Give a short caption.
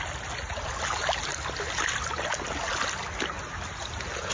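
Creek water trickling over rocks under a low, steady rumble, with scattered faint clicks and ticks.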